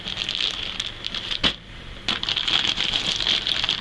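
Clear plastic garment bag crinkling and crackling as it is handled, with one sharp click a little before the middle.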